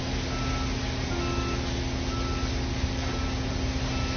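Steady heavy-machinery drone with a constant low hum, as a crane lifts a VRM grinding roller tyre. A faint warning beeper chirps in short beeps less than a second apart.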